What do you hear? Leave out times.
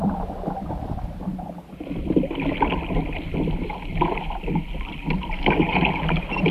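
Water sloshing against a plastic fishing kayak's hull, with wind.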